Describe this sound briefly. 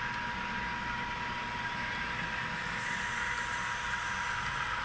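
HO scale model train running along the layout track: a steady rolling rumble that slowly grows louder, with a thin steady high tone throughout.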